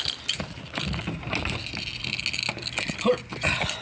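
Scattered faint clicks and knocks of someone moving about with a handheld camera, with one short voice sound about three seconds in.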